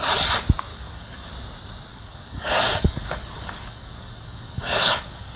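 A folding knife's blade slicing through a sheet of paper three times, about two seconds apart. Each cut is a short tearing hiss, and the first two are followed by a light tap.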